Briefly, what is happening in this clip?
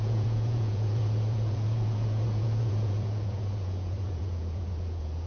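Metal lathe running a finishing cut on mild steel.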